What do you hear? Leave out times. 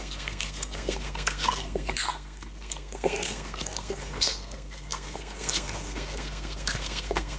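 Close-up wet tongue licking and mouth sounds on a clear glass plate, with many small sharp crackles from Frizzy Pazzy popping candy, and a coloured pencil scratching on paper.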